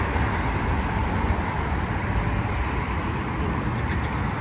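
Steady outdoor background noise: a low rumble with an even hiss over it, with no single event standing out.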